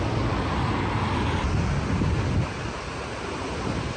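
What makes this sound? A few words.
traffic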